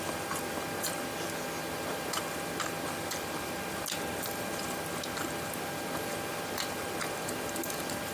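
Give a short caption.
Close-miked eating sounds as fried mujair (tilapia), rice, sambal matah and raw vegetables are chewed: scattered, irregular crunches and chewing clicks over a faint steady hum.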